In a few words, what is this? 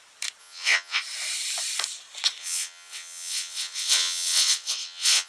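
kinetic sand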